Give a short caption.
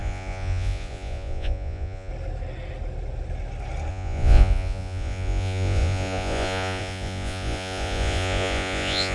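Pickup truck engines revving as a GMC Sierra AT4 and a Ford F-150 on a tow strap work through deep snow, tyres spinning and throwing snow.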